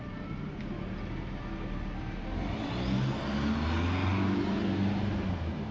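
Pickup truck pulling away and driving past. Its engine rises and its tyres hiss on the wet road, loudest about three and a half to four and a half seconds in, then it eases off as it moves away.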